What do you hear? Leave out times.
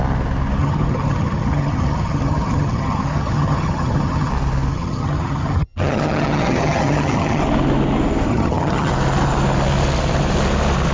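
Helicopter running close by.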